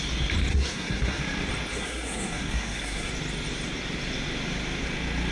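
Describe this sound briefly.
Go-kart driven at speed around an indoor track, heard from a camera on board.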